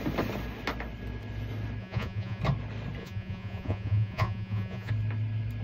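Scattered small clicks and knocks of a spotlight being handled and set up, over a low steady hum.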